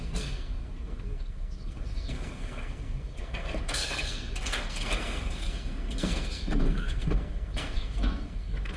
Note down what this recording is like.
beladen eines pickups mit eisen von einer baustelle, nachmittags, fieldrecordings international: social ambiences, topographic fieldrecordings